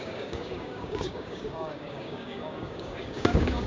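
Voices shouting in a large hall during a boxing bout, with a few light knocks, then a single sharp thud near the end as a boxing glove punch lands.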